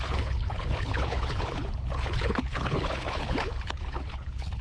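Sea water splashing and sloshing against rocks as a hooked yellowtail kingfish thrashes in the foaming wash at the water's edge, with irregular splashes over a steady low rumble.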